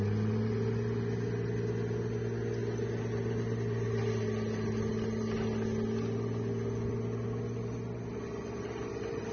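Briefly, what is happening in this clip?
Heavy diesel machinery running.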